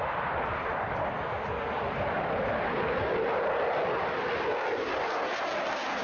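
F-16A fighter jet's turbofan engine noise during a hard display turn: a loud, steady rush of jet noise that swells in the middle and grows rougher and hissier near the end.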